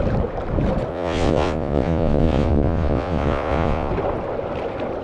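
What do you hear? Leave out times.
Small waves washing and splashing against the boulders at the waterline, swelling louder several times.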